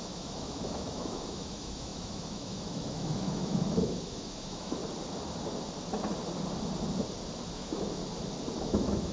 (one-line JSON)
{"title": "Zhongli Dist., Taoyuan City - traffic sound", "date": "2017-07-28 07:03:00", "description": "Cicada cry, traffic sound, Under the highway, Zoom H2n MS+ XY", "latitude": "24.97", "longitude": "121.22", "altitude": "121", "timezone": "Asia/Taipei"}